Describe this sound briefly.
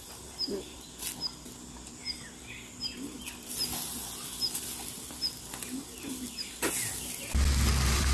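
Birds chirping.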